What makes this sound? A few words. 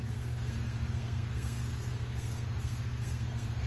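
straight razor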